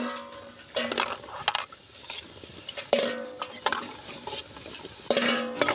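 A steel ladle knocks and scrapes against a large aluminium cooking pot and a steel bowl as boiled eggs are scooped out of the water. There are about eight irregular metallic clanks, each leaving a short ring.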